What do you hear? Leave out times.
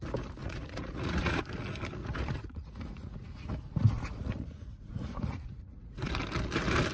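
Thin plastic laundry bag crinkling and rustling in uneven bursts as clothes are pushed into it and handled.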